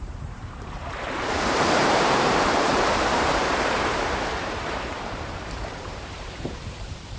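Small sea wave breaking and washing up a sandy beach: the hiss of the surf swells about one and a half seconds in, peaks, then slowly fades as the water draws back.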